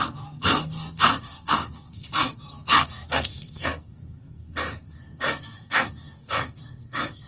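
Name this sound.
dog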